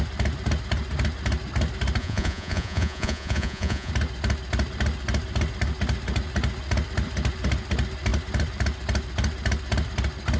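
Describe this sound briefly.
Carbureted 111 cubic inch (1,820 cc) S&S V-twin of an American Ironhorse Lone Star Chopper idling through its 2-into-1 exhaust.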